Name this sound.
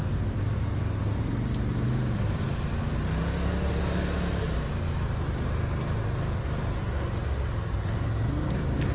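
ATV engine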